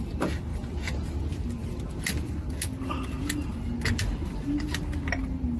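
Scattered light clicks and taps from handling a plastic motor-oil bottle and oil filter, the sharpest about two seconds in and again near the end, over a steady low hum.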